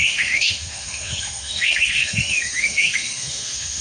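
Small birds chirping in short, high, scattered calls, with a soft low thump about halfway through.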